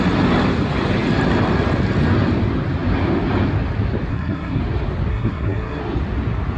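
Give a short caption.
Twin jet engines of a Boeing 737 in US Air Force executive livery (a C-40) at takeoff power as it lifts off and climbs out.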